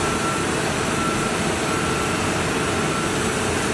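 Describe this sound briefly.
Plastic-film laser cutting machine running: a steady, even machine noise as the film feeds through its rollers.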